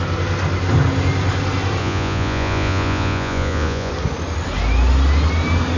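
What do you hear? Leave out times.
Heavy diesel earthmoving machine working, its engine note shifting in pitch as the load changes.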